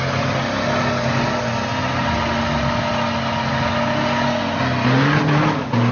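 Toyota HiAce Commuter drag van doing a burnout: its engine held at steady high revs with the tyres spinning, then revving higher about four and a half seconds in and dropping away just before the end.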